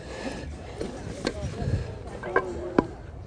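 Hands rummaging in a fabric equipment bag full of bats, with rustling and a few sharp knocks of bats against each other, under faint voices.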